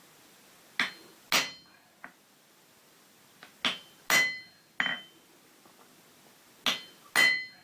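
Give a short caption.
Hammer blows on a hand-held top tool set on hot steel on an anvil, shaping a small forged leaf petal.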